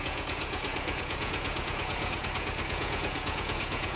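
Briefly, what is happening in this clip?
Engine of a passenger-laden tractor-trailer running steadily with a rapid, even beat as it drives through floodwater.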